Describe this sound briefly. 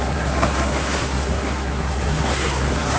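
Boat engine running with a steady low rumble, water rushing along the hull and wind buffeting the microphone.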